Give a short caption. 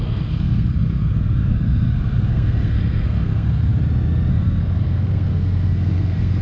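Honda CB-1 inline-four motorcycle engine running under way, with wind rushing over the microphone.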